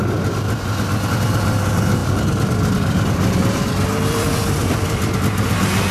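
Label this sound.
snowmobile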